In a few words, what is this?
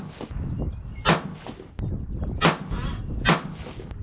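rifle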